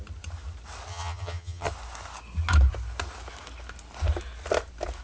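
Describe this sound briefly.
Handling noises as a journal cover and paper are moved and positioned by hand: scattered light taps and rustles.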